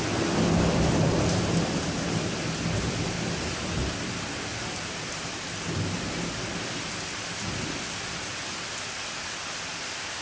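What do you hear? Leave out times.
Thunderstorm: steady rain falling with rolling thunder.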